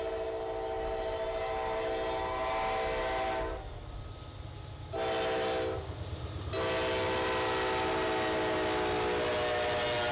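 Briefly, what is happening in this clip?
Norfolk Southern freight diesel locomotive's multi-chime air horn.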